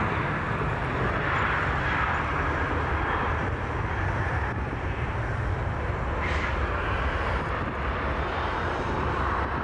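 Jet engines of a twin-engine widebody airliner touching down and rolling out on the runway: a steady, even noise with a strong low rumble.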